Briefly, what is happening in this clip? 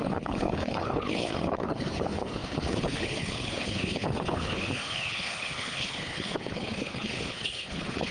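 Stunt motorcycle engines running and revving, their pitch rising and falling as riders pull wheelies.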